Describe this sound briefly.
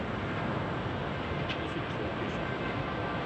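Jet airliner engines running.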